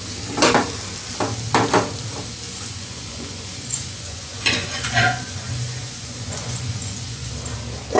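Steel spoon stirring and scraping brinjal and chana dal curry around a stainless steel pot, in strokes about once a second over a faint sizzle. A louder metal clatter comes near the end.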